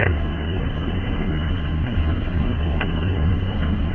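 Steady hiss with a low hum from a police radio feed in a gap between transmissions.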